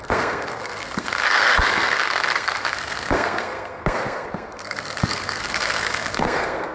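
Aerial fireworks bursting in a rapid string: about ten sharp bangs at uneven spacing over a continuous hiss that swells about one and a half seconds in.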